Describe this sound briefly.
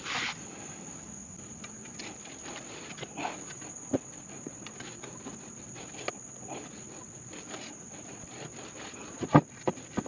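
A steady high-pitched insect drone throughout, with wooden boards being handled and knocked on a wooden deck.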